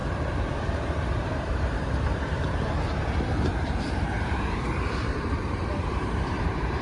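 Steady roar of the American Falls at Niagara, a large volume of water pouring over the brink close by.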